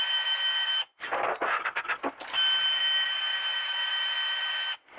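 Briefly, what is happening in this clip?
Cordless drill spinning a wire brush against a rusty brake caliper to clean it: a steady high motor whine with a scraping hiss.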